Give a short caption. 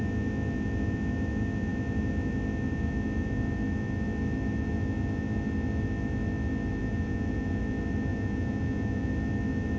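Airbus A330-300's jet engines in flight, heard inside the cabin beside the wing: a steady, even drone with a constant high whine over it.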